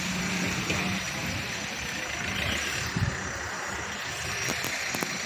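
Street noise with a motor vehicle engine running; its steady hum fades about a second in, and there is a brief low thump about three seconds in.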